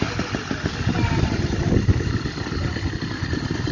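80cc two-stroke bicycle engine kit running at low revs with a rapid, uneven putter. The loudness drops just after the start as the revs fall.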